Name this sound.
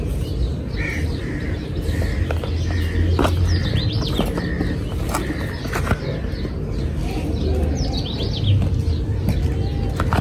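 birds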